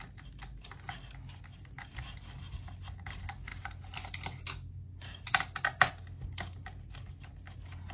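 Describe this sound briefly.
Hard plastic parts of a Dyson BP01 fan impeller and motor housing clicking, scraping and rattling in the hands as they are twisted and prised apart. The small clicks come irregularly.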